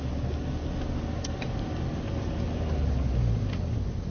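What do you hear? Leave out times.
Car driving, heard from inside the cabin.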